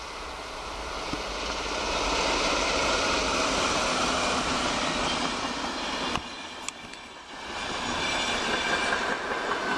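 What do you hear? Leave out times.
Passenger train of grey-and-red Russian sleeping coaches rolling past at speed.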